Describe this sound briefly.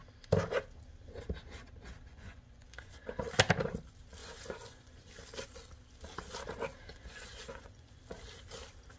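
Hands kneading a seitan dough of vital wheat gluten on a wooden board, working in extra flour: soft, irregular pats, squishes and rubbing, with a few louder knocks on the board.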